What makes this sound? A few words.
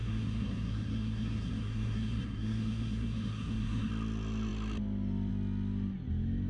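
ATV engine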